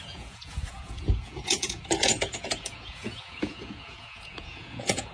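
Lid of a homemade plastic-barrel washing machine being closed and its latch handled: a dull knock, then a cluster of sharp clicks and rattles about one and a half seconds in, with a few more clicks near the end.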